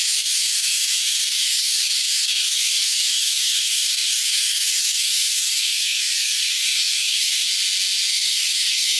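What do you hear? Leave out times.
Stihl two-stroke chainsaw running hard as it cuts into sea ice.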